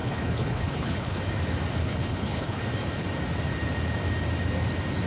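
Steady low rumble of wind on the microphone, with a faint steady high whine and a few light clicks. It drops suddenly with a click near the end.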